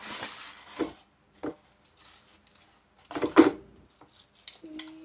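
A few short knocks and rustles of food and a plate being handled, the loudest about three and a half seconds in. A brief low hum follows near the end.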